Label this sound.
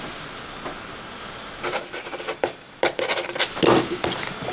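paper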